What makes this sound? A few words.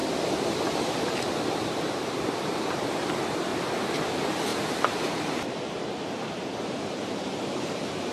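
ocean surf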